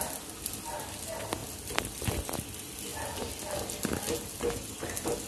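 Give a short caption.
Pesarattu batter and chopped onions sizzling in oil on a hot non-stick dosa pan, with a few sharp taps and scrapes of a spatula against the pan.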